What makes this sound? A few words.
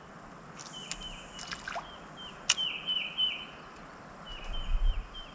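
bird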